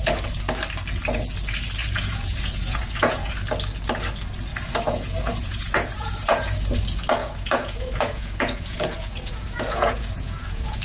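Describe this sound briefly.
Chopped red onions sizzling in hot oil in a nonstick frying pan while a wooden spatula stirs them and scrapes the pan. Frequent sharp pops come from the oil spitting.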